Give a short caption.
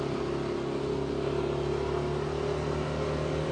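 Motor scooter engine at low revs with a pulsing beat.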